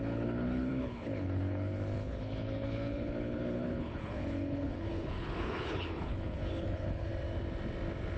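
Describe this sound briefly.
Haojue NK150 dual-sport motorcycle engine, carrying two riders, accelerating hard.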